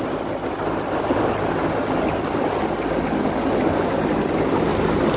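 A small boat's engine running steadily under way, with water rushing and splashing along the hull.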